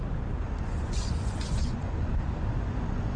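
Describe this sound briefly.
Steady low rumble of city road traffic, with four short high-pitched hisses cutting in over it.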